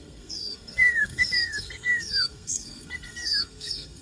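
Caged white-eyes calling: a fast run of short, high, falling chirps, with a few lower, longer falling whistles in the middle.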